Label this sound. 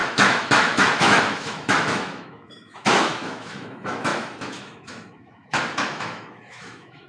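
hammer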